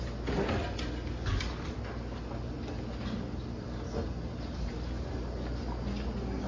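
Steady low hum and rumble of room noise, with a few faint rustles of paper as pages are turned.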